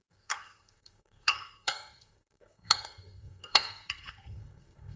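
A metal spoon clinking and knocking against a bowl about five times at uneven intervals as minced meat is scraped out of it.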